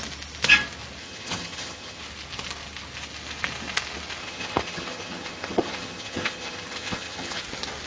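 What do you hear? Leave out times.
Turkey bacon sizzling on a cast iron Dutch oven lid used as a griddle.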